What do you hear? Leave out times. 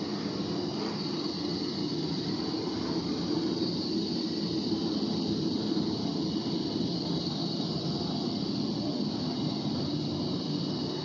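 Metal floor decking roll forming machine running steadily, its rollers pressing steel sheet into a decking profile. A few sharp clicks or knocks stand out from the rumble.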